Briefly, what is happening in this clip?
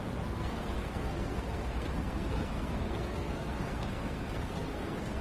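A steady, even rushing noise, heaviest in the low end, with faint scattered ticks: a background ambience bed under the roleplay audio.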